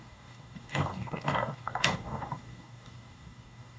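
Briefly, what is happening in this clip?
1965 Tonka pressed-steel toy dump truck being handled: scattered clicks and light metal rattles in several bursts as the dump lever is worked and the bed is tipped up.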